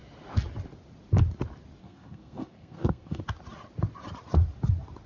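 Handling noise from a handheld camera: scattered soft knocks and clicks with low rustling.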